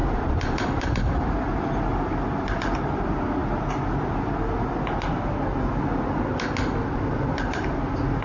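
Plastic buttons of a TV remote control clicking as they are pressed, a dozen or so sharp clicks at irregular intervals, some in quick pairs, over a low room hum.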